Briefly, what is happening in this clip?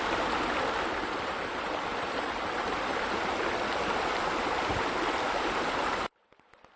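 Water running and splashing over rocks, as from a small rock waterfall water feature.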